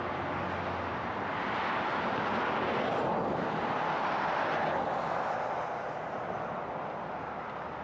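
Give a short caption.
Vehicles driving by.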